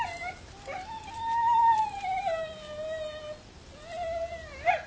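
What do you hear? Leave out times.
A dog whining in a long, drawn-out cry that falls in pitch and holds.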